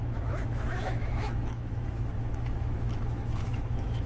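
Zipper of a black zippered hard-shell lens carrying case being pulled open: a few quick zipping strokes in the first second and a half, then shorter scratchy strokes near the end.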